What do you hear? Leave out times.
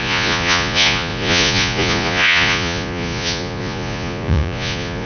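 Kitchen handling sounds: a plastic produce bag rustling while a plastic cutting board and a metal sheet pan are lifted and set down on the counter.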